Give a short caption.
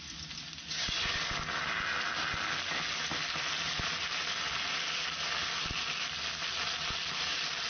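Octopus and garlic frying in a hot wok: a loud, steady sizzle.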